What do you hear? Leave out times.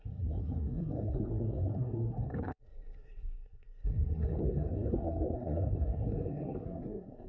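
Scuba diver's exhaled bubbles from the regulator, heard underwater.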